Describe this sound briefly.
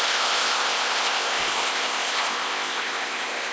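Steady hiss of rain falling.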